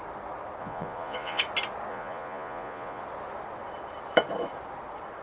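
Hand-forged steel clamp bars clinking against each other as they are handled: a few quick light clinks about a second in, then a single louder clink with a softer knock just after it.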